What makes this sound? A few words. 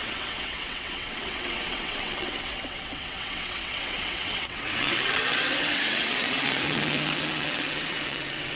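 car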